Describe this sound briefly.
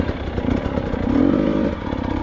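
Dirt bike engine ridden over sand and slickrock, revved in bursts with the pitch rising and falling as the throttle is opened and closed.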